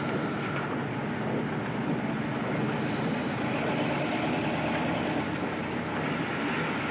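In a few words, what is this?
vehicle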